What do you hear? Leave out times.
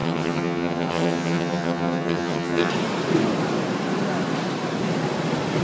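Steady hissing machine noise of a carton palletizer running.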